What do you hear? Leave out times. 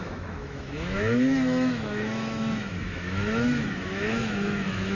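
2016 Polaris RMK Axys 800 two-stroke twin snowmobile engine, revved up and down again and again as the sled is ridden through snow.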